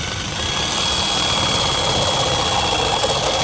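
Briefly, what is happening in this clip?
Cordless jigsaw sawing through wooden hull planking, running steadily throughout.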